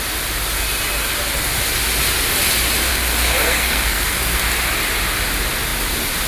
Zhongshan District, Taipei - Thunderstorm
Traffic Noise, Sound of conversation among workers, Sony PCM D50, Binaural recordings